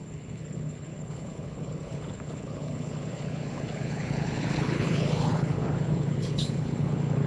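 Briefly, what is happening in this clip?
A motor vehicle passing by.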